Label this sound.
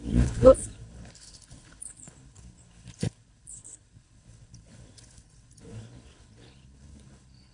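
hummingbird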